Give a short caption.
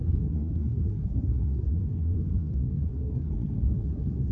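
Steady low rumble inside the cabin of an Airbus A330neo moving along the ground, its Rolls-Royce Trent 7000 engines running.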